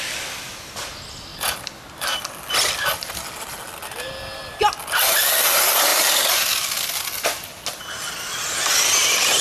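Radio-controlled cars running on a dirt trail: tyres and motors rushing over loose dirt and leaves, loudest about halfway through as a car passes close, with several sharp clicks and knocks earlier on.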